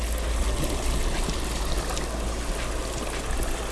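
Wind buffeting the microphone over rushing water, a steady fluttering rumble.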